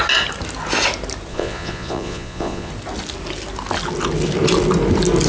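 Close-up eating sounds of rice and mutton eaten by hand: scattered wet mouth smacks and chewing, with fingers mixing food on steel plates. A steady low hum comes in about three and a half seconds in.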